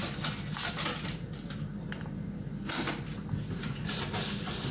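Cooked corn kernels being stripped off the cob by hand: scattered soft clicks and taps as kernels snap loose and drop into a container, over a steady low hum.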